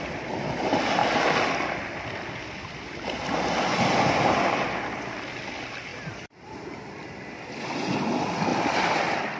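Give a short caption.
Small sea waves breaking and washing over a pebble beach.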